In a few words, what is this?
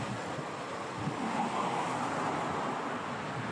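traffic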